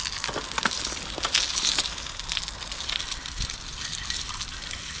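Bicycle tyres rolling over a rough path, with irregular crackling clicks over a steady hiss.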